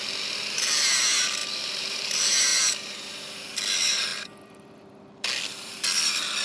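Angle grinder grinding a 6010 root bead on steel pipe in about six short passes, the disc biting and lifting off over a steady motor hum. It is grinding the root back thin around a blowout hole to prepare it for a re-weld.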